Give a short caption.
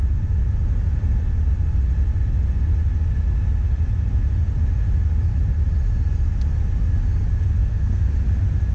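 Steady, loud low rumble of outdoor background noise with no distinct events, such as wind on the microphone or distant traffic.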